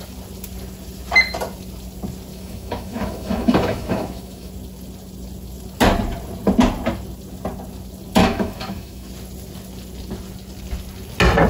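Scattered knocks and clatters of a toaster oven being opened and a pizza pan being taken out with oven mitts. The loudest is a quick cluster of knocks near the end as the metal pan is set down on the gas stove's grate.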